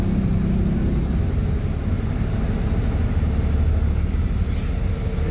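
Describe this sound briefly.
City bus driving, heard from inside the passenger cabin: steady engine and road noise.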